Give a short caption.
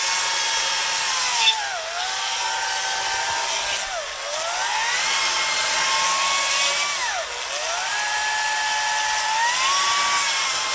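Cordless electric chainsaw cutting wood: the motor spins up from rest, runs with its pitch dipping and recovering as the chain bites, and stops abruptly, with short silences between runs.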